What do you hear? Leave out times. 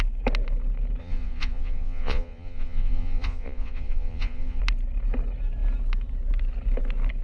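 Steady low wind rumble on the microphone and rolling road noise while riding a bicycle.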